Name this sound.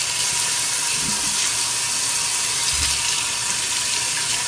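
faucet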